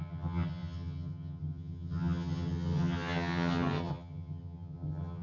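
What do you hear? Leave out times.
Off-road race truck's engine revving hard as it speeds past on a dirt road.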